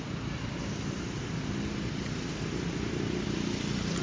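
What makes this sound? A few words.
engine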